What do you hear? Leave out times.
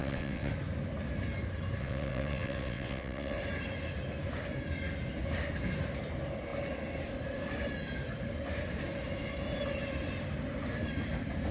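Freight train cars rolling steadily past, steel wheels rumbling on the rails with a steady whining tone over the rumble and a few sharp clicks.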